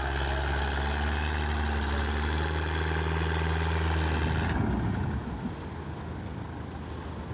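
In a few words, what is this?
boat engine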